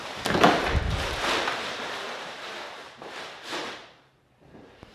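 Clear plastic packaging rustling and crinkling as a padded tailgate cover is pulled out of it and laid down, with a thump about a second in. The handling noise stops about four seconds in.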